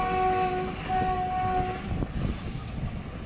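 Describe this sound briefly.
Freight train with two diesel locomotives and tank wagons rumbling past.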